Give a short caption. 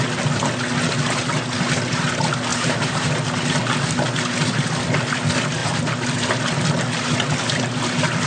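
Magic Chef 20-pound washer agitating in the rinse at its lowest water level: water swishing and splashing in the tub over a steady motor hum.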